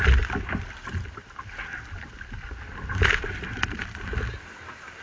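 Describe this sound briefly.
Paddling on a river.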